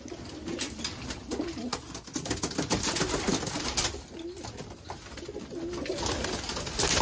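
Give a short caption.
Homing pigeons cooing inside a small wooden loft, low coos repeating throughout.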